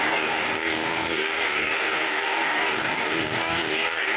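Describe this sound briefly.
Motorcycle engine running hard as it laps the wooden wall of a well of death. It is loud and continuous, its pitch wavering up and down over and over as the bike circles.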